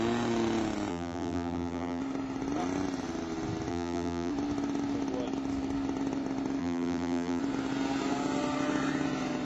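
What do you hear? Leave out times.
A model aircraft engine running steadily at high revs.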